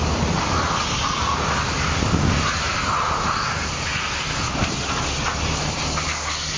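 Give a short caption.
Pressure washer spraying water onto asphalt: a loud, steady hiss over a low engine hum.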